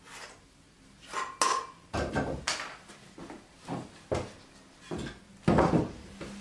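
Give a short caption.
Knocks and clatter of wooden boards and tools being handled.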